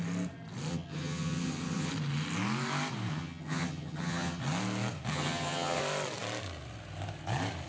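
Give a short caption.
A tube-chassis mud bog truck's engine revving hard, its pitch climbing and falling over and over as it churns through a mud pit.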